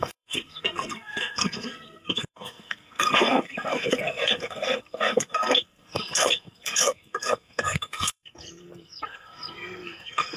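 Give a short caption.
A metal spoon stirring and scraping around an aluminium pot of ground-rice batter, a fast irregular clatter of metal on metal.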